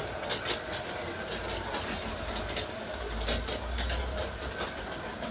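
LGB G-scale model train running on brass track, heard from on board: a faint steady rumble of the motor and wheels with scattered clicks as the wheels cross rail joints.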